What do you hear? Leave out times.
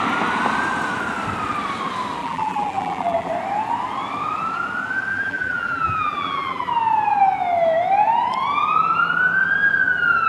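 Fire engine siren sounding a slow wail.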